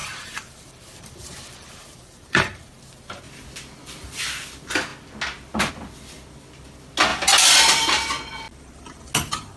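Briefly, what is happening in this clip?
Kitchen handling sounds: scattered clinks and knocks of dishes and metal cookware.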